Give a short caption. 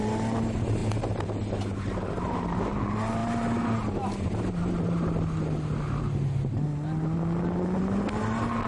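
Honda S2000's four-cylinder engine under hard driving on a race track, heard from the open-top cockpit.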